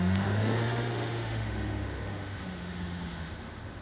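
Electric motor of an aluminium exterior roller shutter running, a steady low mechanical hum that slowly grows quieter over the first few seconds.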